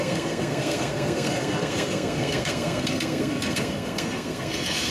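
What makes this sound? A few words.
steam locomotive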